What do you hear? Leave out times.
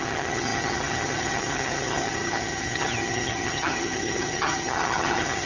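Steady machine hum from a Kingston LC38X160 CNC flat-bed lathe as its tailstock quill is run, the tailstock handwheel spinning.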